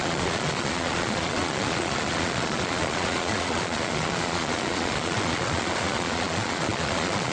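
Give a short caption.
Steady rushing of river water.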